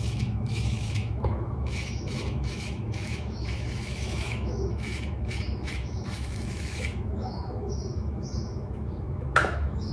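Full hollow ground Japanese straight razor (Hayashi Diamond 8000) scraping through lathered stubble in a run of short strokes, each a crisp rasp; the strokes turn shorter and lighter in the second half. A single sharp click about three-quarters through.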